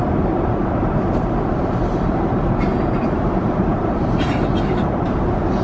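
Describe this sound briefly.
Steady cabin noise of an Airbus A350 airliner in flight: an even, unbroken rush of engine and airflow noise at a constant level, with a few faint clicks.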